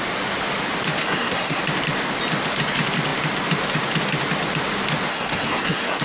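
Computer keyboard being typed on: faint, quick, irregular key clicks that start about a second in, over a steady low hiss.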